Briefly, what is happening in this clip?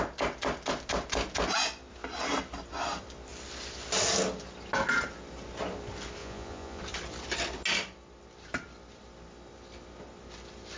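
Kitchen knife cutting leaf lettuce on a plastic cutting board: scattered taps of the blade on the board.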